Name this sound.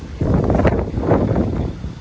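wind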